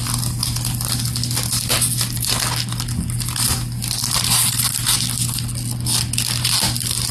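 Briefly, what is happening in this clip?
Clear cellophane overwrap on a cologne box being picked at, torn and peeled off, crinkling and crackling.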